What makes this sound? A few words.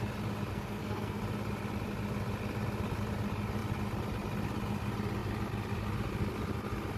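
tractor engine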